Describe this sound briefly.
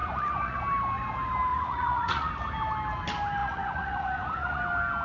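Several emergency vehicle sirens sounding at once: a fast warbling yelp over slower wails whose pitch slowly falls.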